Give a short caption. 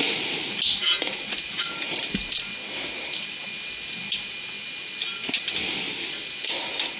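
Scattered small clicks and light metal taps from hands working a replacement block heater into its bore in the engine block, with no steady rhythm.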